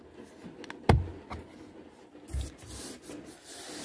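Rubbing and handling noise against a car's plastic interior door trim panel, with one sharp knock about a second in and a dull thump a little later.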